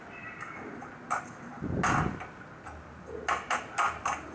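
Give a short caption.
Metal spatula tapping and scraping in a kadai while fried prawns are mashed for a stuffing: a scatter of light clicks and knocks, about ten in all.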